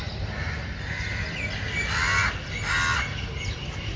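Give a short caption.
Birds calling outdoors.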